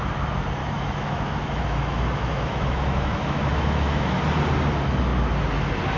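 Steady low outdoor background rumble, swelling slightly around the middle before easing back.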